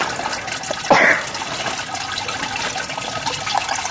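Pressed Petite Sirah juice trickling steadily from a cider press into a bucket. About a second in there is one short, loud burst.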